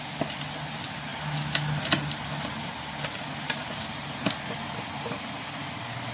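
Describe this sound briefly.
A cat's teeth and claws on a wooden panel: scattered light clicks and knocks as it bites and paws at the edge.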